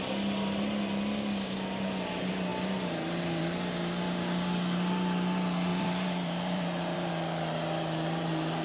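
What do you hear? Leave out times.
A pulling tractor's engine running hard at steady high revs under load.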